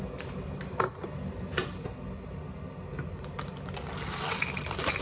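A few light knocks as a plastic packet and a ceramic bowl are handled, then, from about four seconds in, dry oats poured from the packet into the bowl with a dense, crackly rattle.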